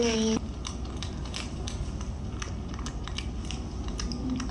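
A child's voice held on one note, cut off abruptly about half a second in, then light irregular clicks of small plastic toy pieces being handled in a plastic toy box.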